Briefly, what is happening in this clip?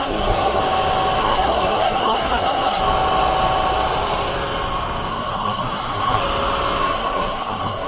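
VW 1.8T turbocharged four-cylinder engine idling steadily while it warms up and the cooling system is bled of air.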